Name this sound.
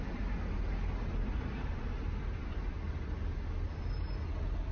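oil draining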